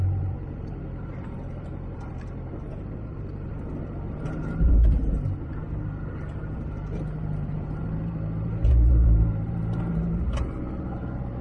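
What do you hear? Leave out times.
A 4x4 crawling over a rough, rocky dirt track, heard from the vehicle: a steady low engine drone.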